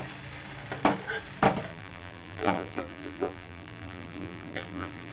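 A metal spatula scrapes and knocks against a metal kadhai as noodles and chicken are stir-fried, in separate strokes roughly once a second, over a faint sizzle.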